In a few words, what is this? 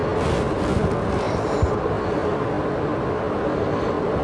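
background noise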